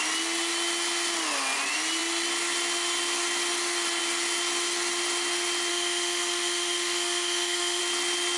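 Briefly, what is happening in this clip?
Blender motor running steadily at speed, churning whipping cream that is thickening on its way to butter. Its pitch dips briefly several times.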